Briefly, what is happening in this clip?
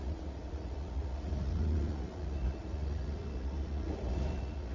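STILL forklift running with a steady low rumble.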